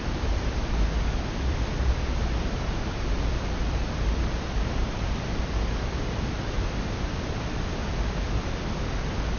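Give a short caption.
Steady hiss with a low hum underneath: the background noise of the voice-over microphone recording.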